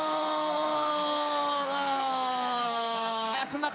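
A football commentator's long held goal cry: one sustained note that slowly falls in pitch, breaking into fast speech near the end.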